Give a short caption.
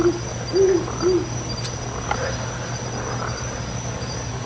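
Owl hooting.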